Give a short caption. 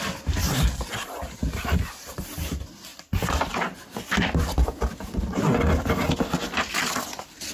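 A cardboard shipping box being opened by hand: scissors cut the packing tape, the flaps are scraped open, and packing paper rustles in irregular bursts.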